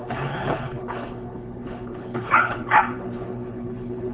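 Cordless drill motor running steadily as it drives a screw out of a plastic speaker cabinet. A dog barks a few times over it, loudest about two and a half and three seconds in.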